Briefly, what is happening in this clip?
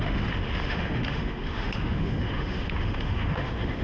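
Mountain bike riding a dirt woodland singletrack: wind buffeting the camera microphone over a steady tyre rumble, with frequent small clicks and rattles from the bike.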